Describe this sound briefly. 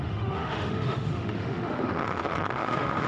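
Wind buffeting the microphone on a moving motorcycle at road speed, over the steady noise of the bike's engine and tyres, with a thin high whine held through most of it.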